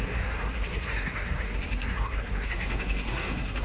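Frogs croaking in short trains of rapid rattling pulses, several times over, above a steady low rumble.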